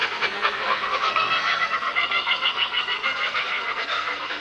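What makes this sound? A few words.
soundtrack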